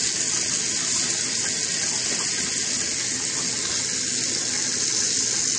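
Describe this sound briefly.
Kitchen faucet running a thin, steady stream into a stainless steel sink, the water splashing onto the drain strainer.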